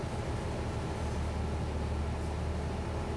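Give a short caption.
Interior of a 2004 New Flyer DE60LF hybrid articulated bus under way: a steady low drone from its Caterpillar C9 diesel and Allison EP 50 hybrid drive.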